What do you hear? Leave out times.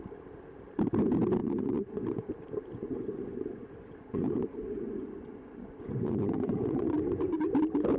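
Low, muffled gurgling and rumbling of moving water, irregular and uneven.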